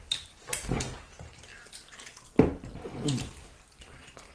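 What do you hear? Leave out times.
Close-up eating sounds of people eating fish in pepper soup by hand: wet chewing, lip smacks and clicks.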